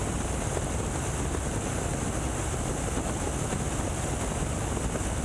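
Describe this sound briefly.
Boeing Stearman biplane in flight, heard from the open cockpit: its radial engine and propeller run steadily under a constant rush of wind.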